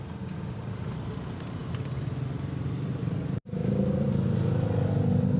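Roadside traffic dominated by motorcycle engines, a steady low hum. After a brief break about three and a half seconds in, it returns louder, with a nearer engine running.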